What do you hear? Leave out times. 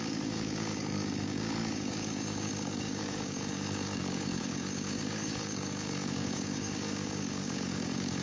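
Dolmar two-stroke chainsaw engine, warmed up, running steadily at idle while the L (low-speed) mixture screw on its freshly cleaned carburettor is turned to find the highest idle speed.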